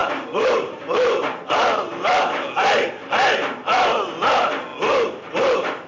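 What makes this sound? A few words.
chanting crowd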